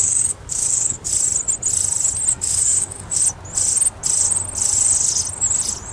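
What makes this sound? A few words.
insect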